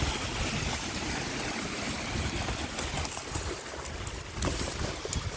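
Wind rumbling and buffeting on the microphone over a steady wash of sea noise on the shore, with a few faint clicks near the end.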